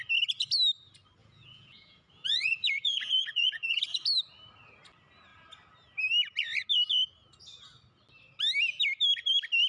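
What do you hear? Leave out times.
Oriental magpie-robin (kacer) singing.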